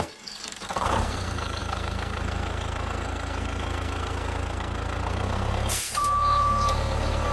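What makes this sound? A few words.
tractor engine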